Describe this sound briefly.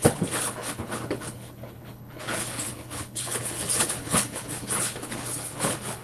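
A sharp craft knife cutting through a styrofoam cooler wall, with irregular scratchy scraping and squeaking strokes as the blade works through the foam.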